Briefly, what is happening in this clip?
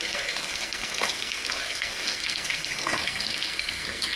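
Pieces of fish shallow-frying in hot oil in a pan, sizzling steadily with many small pops and crackles.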